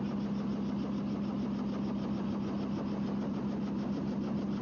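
Light helicopter running on the ground with its main rotor turning: a steady engine hum under the rapid, even beat of the blades.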